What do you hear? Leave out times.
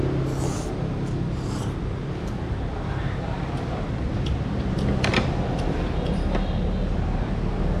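Steady low hum of road traffic and vehicle engines from the street, with a few light clicks of tableware.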